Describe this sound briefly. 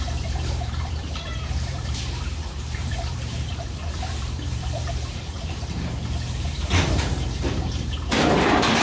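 Stainless steel floor pan of a cat cage sliding along its metal runners.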